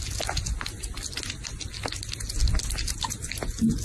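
Sugar gliders licking and eating from a small cup: faint, irregular wet clicks of lapping and chewing, with one brief low sound a little before the end as the loudest moment.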